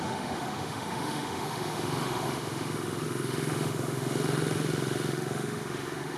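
A motor vehicle's engine running steadily in the background, its low hum growing louder about three and a half to four and a half seconds in and then easing off.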